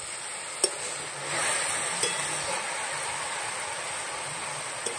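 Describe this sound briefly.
Food sizzling in hot oil in a pan.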